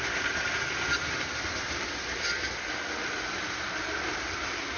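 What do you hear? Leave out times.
Pre-war Lionel No. 156 tinplate O gauge electric locomotive running on three-rail track with its passenger cars: a steady motor hum and wheel rumble with a few sharp clicks.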